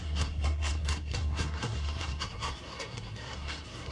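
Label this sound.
painting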